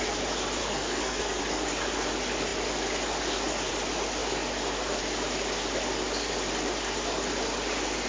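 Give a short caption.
Steady rush of running water from aquarium filtration, with a low steady hum underneath.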